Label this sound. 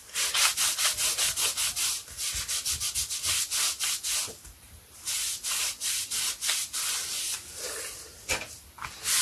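cloth rubbing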